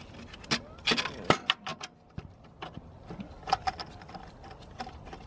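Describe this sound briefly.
Irregular metallic clicks, clinks and knocks of tools and bolts against metal as a belt tensioner is fitted to the front of a BMW E46 engine.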